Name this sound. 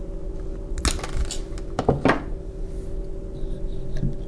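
pliers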